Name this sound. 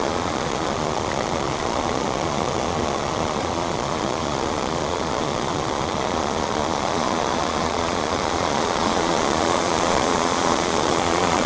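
waterfall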